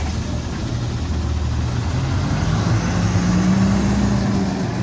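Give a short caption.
Automated side-loader garbage truck with its diesel engine running and revving while the hydraulic arm lifts and dumps curbside carts, with about five sharp clunks of the carts and arm. Later the engine pitch rises and falls through the gears as the truck pulls away.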